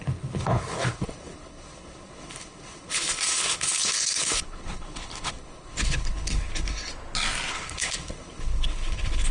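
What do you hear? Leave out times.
Kitchen handling sounds. Glass and plastic containers and lids clink and knock against a counter, and leftover berry smoothie is poured from the blender jug into a lidded container.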